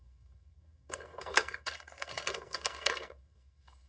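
Plastic toys being handled and knocked together: a rapid, irregular run of small clicks and rattles lasting about two seconds, starting about a second in, over a low handling rumble.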